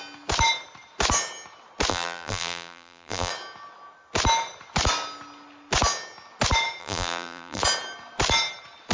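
Rifle fired in a steady string of about fourteen shots, roughly one every half second to a second. Each shot is followed by the ring of a hit steel target, the pitch changing from plate to plate.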